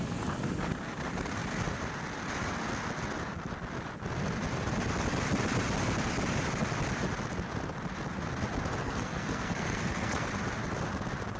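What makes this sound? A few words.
wind noise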